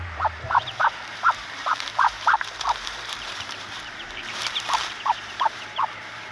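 Waterfowl calling in short, quick calls that come in clusters, thinning out about halfway through before picking up again near the end.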